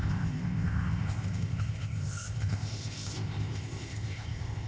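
Several motocross dirt bikes running on the track at once, a steady, loud engine drone as riders ride the course.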